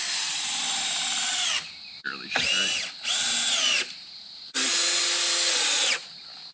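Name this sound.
drill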